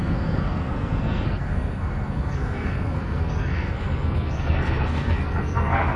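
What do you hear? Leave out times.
A steady low rumble.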